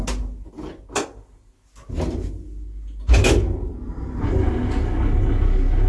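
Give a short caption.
1984 ZREMB "Osiedlowy" passenger lift.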